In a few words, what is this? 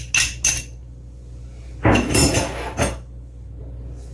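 spoon and bowl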